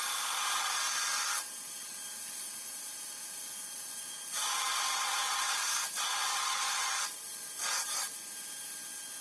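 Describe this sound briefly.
Belt grinder switched on and running steadily.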